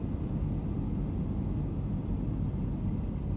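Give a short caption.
Light aircraft's propeller engine droning steadily, heard from on board the plane.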